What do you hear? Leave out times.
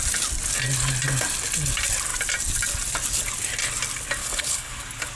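Bicycle tyres rolling over a rough dirt and gravel road.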